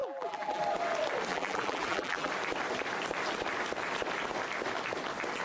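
A large audience clapping steadily. A held "woo" cheer cuts off just after the start, and a few more whoops sound in the first second or so.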